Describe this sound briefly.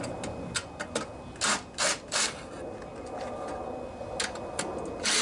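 Quarter-inch socket ratchet loosening the small bolts that hold the recoil starter housing.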